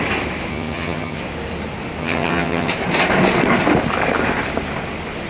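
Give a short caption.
Hyundai crawler excavator's diesel engine running steadily.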